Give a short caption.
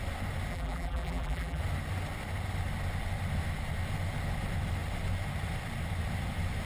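In-cabin sound of a BMW E46 M3's straight-six engine running hard at track speed, with road and wind noise. Loud and fairly steady, with a few brief breaks in the sound.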